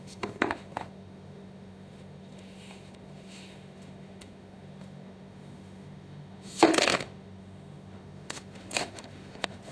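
Handling noises: short rustles and clicks of paper, a pen and a phone box being moved by hand, with one louder rustle about six and a half seconds in and a cluster of sharp clicks near the end, over a steady low hum.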